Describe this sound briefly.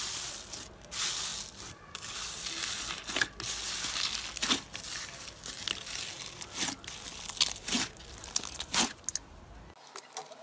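Hands squishing and kneading foamy slime full of foam beads: a dense crackling and popping of air pockets with sharp clicks.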